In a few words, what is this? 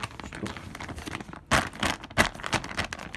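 plastic bag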